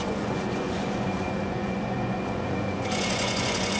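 Industrial sewing machine running steadily, stitching horsehair braid onto a silk charmeuse hem.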